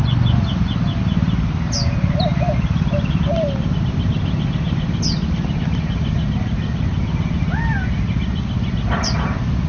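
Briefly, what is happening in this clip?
Wild birds calling.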